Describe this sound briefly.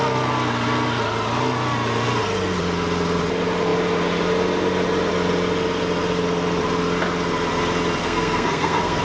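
Lamborghini Centenario Roadster's 6.5-litre V12 running at low revs while the car is manoeuvred at walking pace.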